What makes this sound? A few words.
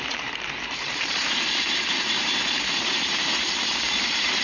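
bicycle freehub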